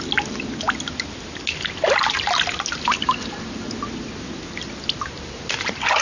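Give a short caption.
Water splashing and dripping as a spongy mushroom is dipped and squeezed out in a stone water trough.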